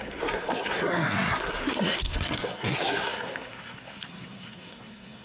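A large wels catfish thrashing at the surface on the line, water splashing and sloshing in bursts, loudest about a second in. Two sharp knocks come near the middle, and the sound fades toward the end.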